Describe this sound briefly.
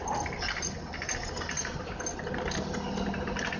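Chevrolet K20 pickup heard from inside the cab, its engine running steadily at low speed. Frequent light clicks and rattles from the cab come over the drone as it bumps along a rough dirt track.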